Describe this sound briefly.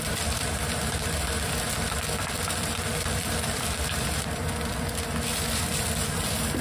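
A knife chopping green onions on a cutting board, about nine slow, separate strokes.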